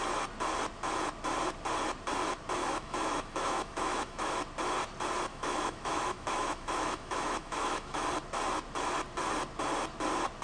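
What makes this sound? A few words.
pulsing noise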